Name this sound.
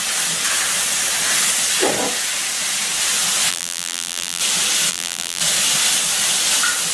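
frying meat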